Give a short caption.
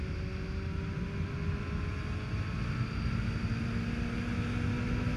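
Motorcycle engine running at road speed, mixed with wind rushing over the microphone; the engine's pitch drifts slowly up and down as the throttle and speed change.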